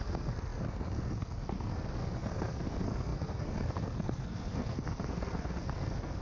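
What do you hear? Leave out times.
1951 Indian Chief's flathead V-twin running steadily at cruising speed, mixed with heavy wind rush over the rider's camera microphone.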